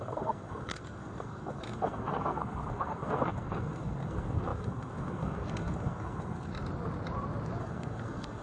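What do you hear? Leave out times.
City street traffic noise heard while moving along the road.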